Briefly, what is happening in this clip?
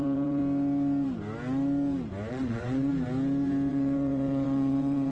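Polaris RMK mountain snowmobile engine revving up and down again and again as it works through deep powder.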